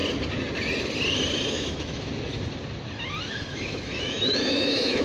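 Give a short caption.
Redcat Terremoto V2 RC monster truck's Turnigy XK-4074 2000KV brushless motor and drivetrain whining, rising in pitch again and again as the throttle is punched, over a steady rumble of its tyres rolling on brick paving.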